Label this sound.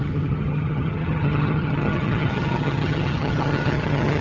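passenger train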